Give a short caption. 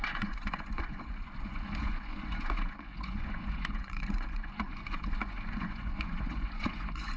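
A mountain bike ridden fast over a leaf-covered dirt trail, recorded on a camera mounted on the bike. Tyres roll over leaves, the bike rattles and clicks over bumps, and wind rumbles on the microphone.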